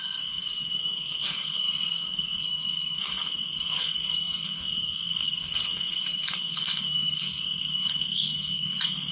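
Steady high-pitched drone of forest insects, opening on the fading ring of an air-rifle shot fired just before. A few faint, separate clicks and rustles come in the second half.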